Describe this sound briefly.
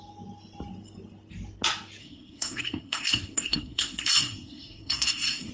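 Metal kitchenware clinking against an aluminium cooking pot.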